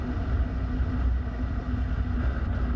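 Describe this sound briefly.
Yamaha Xenter 150cc scooter's single-cylinder four-stroke engine running at a steady cruise with an even drone. Loud rumbling wind buffets the helmet-mounted camera.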